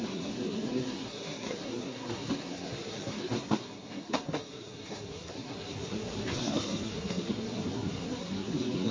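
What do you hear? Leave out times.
Narrow-gauge steam train running, heard from an open carriage: a steady rumble with wheels clicking over the rail joints.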